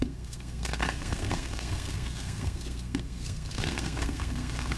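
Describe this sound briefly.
Blocks of soft, powdery gym chalk crushed and crumbled by hand: crisp crunching and crackling as chunks break apart, with crumbs and powder pattering down.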